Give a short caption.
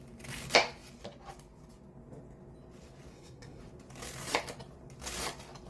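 Chef's knife chopping vegetables (Brussels sprouts, napa cabbage, celery) on a plastic cutting board: sharp, irregular knocks of the blade striking the board.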